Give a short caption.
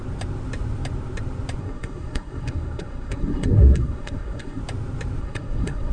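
Cabin of a BMW iX1 electric SUV creeping under automatic parking control.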